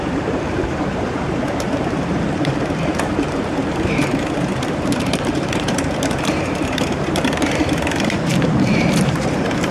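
A child's bicycle rolling closer over a gritty lane: tyres crunching on grit and the bike ticking and rattling, the clicks coming more often as it nears, with one sharp click about three-quarters of the way through, over a steady rushing background.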